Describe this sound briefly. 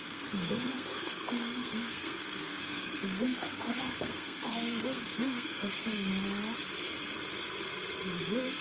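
Bathroom sink tap running steadily, a constant hiss of water.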